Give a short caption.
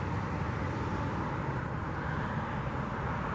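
Steady road traffic, with several vehicles passing one after another.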